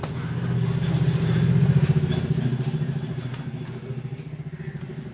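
A small engine goes by: a fast, pulsing buzz swells to its loudest about two seconds in, then fades away.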